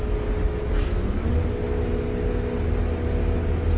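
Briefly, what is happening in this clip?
Saloon noise of a Northern Class 195 diesel multiple unit running at speed: a steady low rumble of the underfloor diesel engines and wheels on the track.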